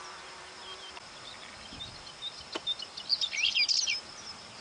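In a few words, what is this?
songbird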